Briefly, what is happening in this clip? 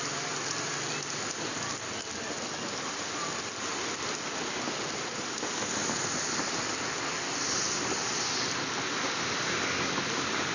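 Heavy monsoon rain pouring steadily, a dense, even hiss of rain on pavement and flooded ground.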